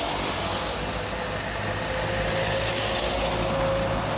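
A bus driving past on the road, its engine running with a steady hum and a sustained whine that grows louder as it nears, loudest about three to four seconds in, then fading as it passes.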